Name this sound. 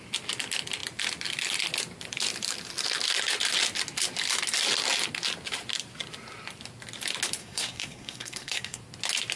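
foil wrapper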